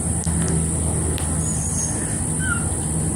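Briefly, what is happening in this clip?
Short, faint cat meows now and then, from cats up a tree where a kitten is stuck, over a steady low hum.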